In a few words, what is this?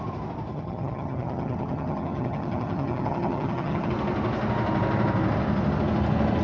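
vehicle engine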